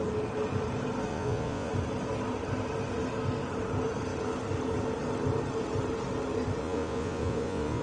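Metal lathe running steadily with a constant tone as it spins a large steel disc, the cutting tool being fed across the disc's face.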